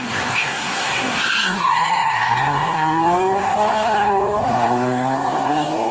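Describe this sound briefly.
Rally cars driven hard past the spectator, one after another, engine notes rising and falling through the gear changes.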